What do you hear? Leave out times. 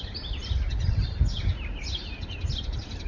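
Spring birdsong: several songbirds singing and calling at once, a dense mix of short high notes and trills.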